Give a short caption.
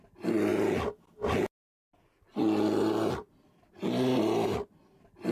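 A large animal roaring.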